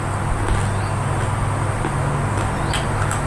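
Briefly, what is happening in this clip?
Hand-eating sounds.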